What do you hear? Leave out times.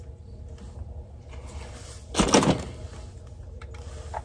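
Small plastic and metal chainsaw parts clicking and clattering as they are fitted by hand, a few sharp clicks at uneven intervals.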